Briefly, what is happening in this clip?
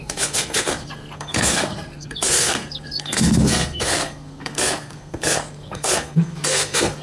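A vegetable being scraped by hand with a kitchen tool.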